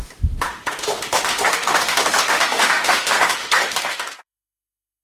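Audience applauding, dense clapping that starts about half a second in after a low thump and cuts off abruptly near the end.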